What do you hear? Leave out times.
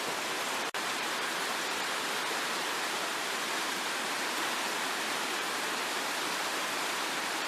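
Fast-flowing river rushing over stones and shallow rapids: a steady, unbroken sound of running water.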